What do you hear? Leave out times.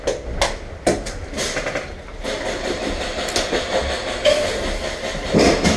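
Footsteps of two people walking on a littered tile floor.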